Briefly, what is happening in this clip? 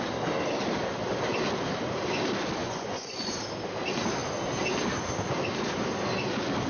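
Double-stack intermodal container train rolling past close by: steel wheels running on the rails with a regular clickety-clack.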